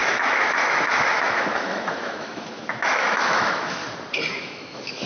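A few people clapping and cheering in an echoing sports hall just after a futsal goal. About three seconds in there is a sharp bang followed by a burst of noise that fades away.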